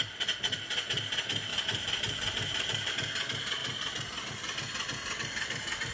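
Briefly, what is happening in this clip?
Small horizontal single-cylinder steam engine running under steam, giving a fast, even beat of exhaust chuffs over a steady steam hiss.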